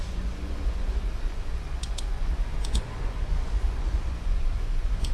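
Computer mouse clicking three times, each click a quick double snap, over a steady low hum.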